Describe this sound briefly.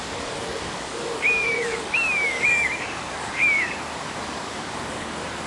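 Birds singing over a steady rush of flowing river water.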